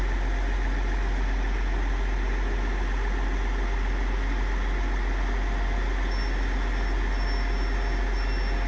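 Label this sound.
diesel train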